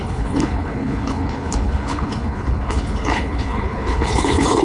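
Someone eating instant cup udon: faint chewing and small clicks, then a louder slurp of broth from the lifted cup about four seconds in, lasting under a second.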